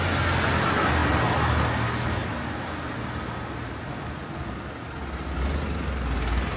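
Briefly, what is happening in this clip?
Small trucks and vans driving past close by.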